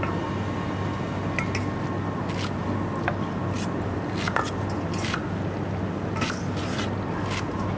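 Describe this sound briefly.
Two metal spoons tossing a wet glass noodle salad in a stainless steel bowl: irregular clinks and scrapes of spoon against bowl over a steady low background hum.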